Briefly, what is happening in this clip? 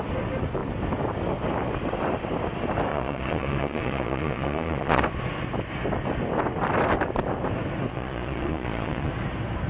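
Motorcycle riding through street traffic: the engine running steadily under heavy wind noise on the microphone.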